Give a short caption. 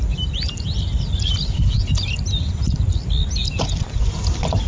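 Birds chirping and chattering in many short, high calls over a low steady rumble.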